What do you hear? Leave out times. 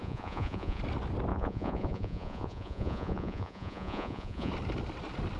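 Wind buffeting the microphone while riding a mountain bike downhill, with the tyres rolling and crunching over a rocky dirt trail and the bike rattling over bumps.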